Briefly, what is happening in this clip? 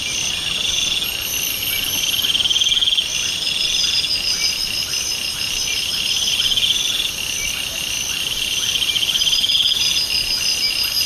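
Night insects chirping in steady, repeating trains of high trills.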